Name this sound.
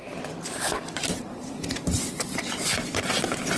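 card pack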